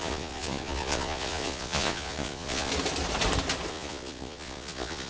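Racing pigeons cooing in a wooden loft, with short flaps and clicks as a bird flies past, over a steady low rumble.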